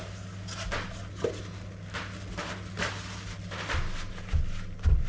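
Paper towel rustling and dabbing as pork belly is patted dry on a metal roasting tray, with a few soft thumps in the second half, the loudest about five seconds in, over a steady low hum.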